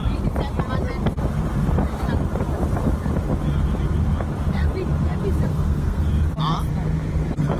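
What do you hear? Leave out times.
Car driving along a road, heard from inside the cabin: steady engine and road noise.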